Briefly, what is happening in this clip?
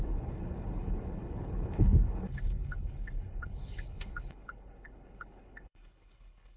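Car driving on a wet road: a steady low rumble of engine and tyre noise.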